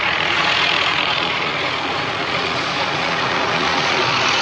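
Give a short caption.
Low-flying light helicopter overhead, its rotor and engine running steadily.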